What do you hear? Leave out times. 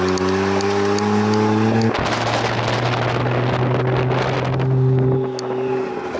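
Toyota 1JZ-GTE twin-turbo straight-six engine, heard from inside the car's cabin, accelerating.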